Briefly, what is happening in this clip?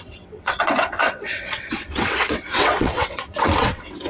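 Hands handling a plastic toy and its cardboard box: irregular clicks, taps and rustles of plastic on cardboard as the plastic tie holding the toy in the box is worked loose.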